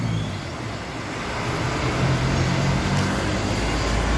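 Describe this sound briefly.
Heavy truck engines at a toll gate: one pulls away with its engine note rising.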